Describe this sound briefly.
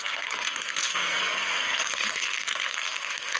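A car tyre rolling over and crushing small objects, including an apple, plastic tiara headbands and a wrapped ice lolly.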